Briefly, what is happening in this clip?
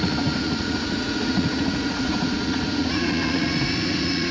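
Brushless 18-volt cordless drill driving a boat's propeller shaft, running flat out with a steady whine that shifts in pitch a few times as the motor's speed changes under the load of the tender and two people.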